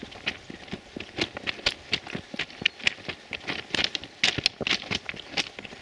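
Footsteps crunching on the crushed-stone ballast of a railway track, a person walking at a steady pace.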